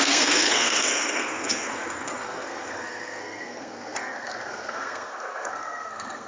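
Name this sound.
pickup truck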